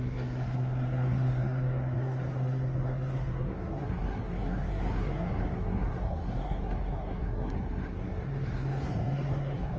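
Road traffic passing, a line of cars and a van towing a trailer, with tyre and engine noise swelling and fading, over a steady low hum that eases off in the middle and returns near the end.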